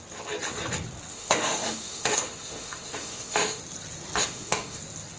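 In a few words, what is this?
frying eggs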